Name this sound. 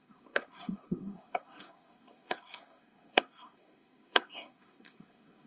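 knocks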